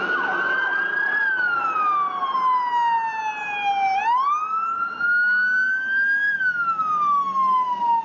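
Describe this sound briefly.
Emergency vehicle sirens.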